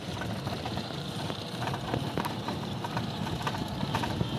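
Auto-rickshaw driving along a road: a steady low rumble of the running vehicle and road noise, with frequent small rattles and clicks from its body.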